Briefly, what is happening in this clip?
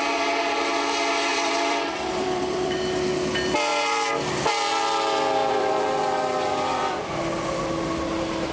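Union Pacific diesel locomotives' multi-chime air horn sounds in several long blasts, its pitch dropping as the locomotives pass.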